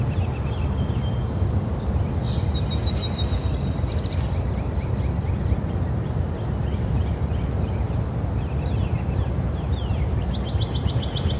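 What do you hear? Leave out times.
Songbirds calling.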